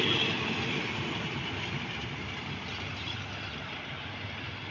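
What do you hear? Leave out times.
Passenger coaches of a State Railway of Thailand express train rolling past as it departs the station, with a steady rumble and clatter of wheels on the rails.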